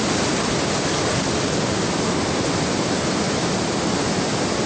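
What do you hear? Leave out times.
Steady rushing noise of a strong wind.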